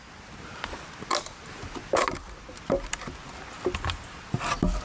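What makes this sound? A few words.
saw and hatchet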